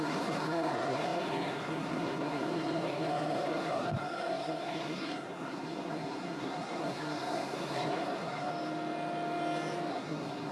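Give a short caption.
10 hp spindle shaper running with a steady hum of several held tones.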